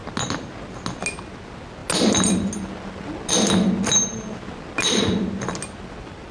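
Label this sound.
hook clinking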